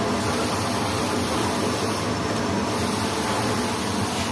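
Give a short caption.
CNC lathe turning a steel shaft: an even hiss of coolant spray and cutting over the machine's steady running hum.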